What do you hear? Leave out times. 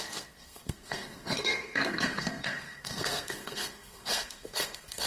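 Parts of a Wagner FC 5500 spray gun being handled and screwed back together by hand: irregular clicks, knocks and light clinks.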